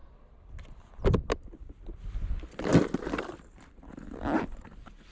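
Handling noise from changing lures at an open plastic tackle box: a couple of sharp clicks about half a second in, then longer scraping and rustling around the middle and again near the end, with a click just before the end. Low wind rumble on the microphone underneath.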